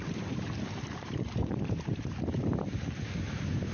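Wind buffeting the microphone in a gusty, low rumble, with small waves washing up over a sand beach.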